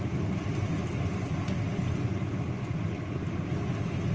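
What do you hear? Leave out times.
Food sizzling steadily as it is stir-fried in a nonstick wok on a gas stove, with a few light knocks of a wooden spatula against the pan.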